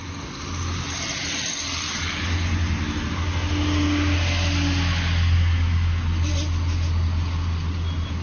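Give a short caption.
Irish Rail 29000 Class diesel multiple unit running in and slowing to a stop at the platform, its underfloor diesel engines humming, with a few short high squeals as it brakes. After a brief cut the engines idle.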